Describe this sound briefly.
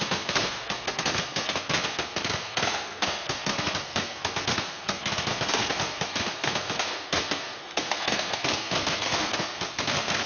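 Vedikkettu, Kerala temple-festival fireworks: a loud, dense barrage of firecracker explosions going off in such rapid succession that the bangs run together into one continuous crackle.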